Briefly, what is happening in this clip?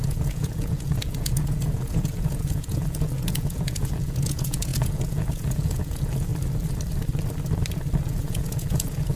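Wood fire burning, a steady low rumble with scattered crackles and pops.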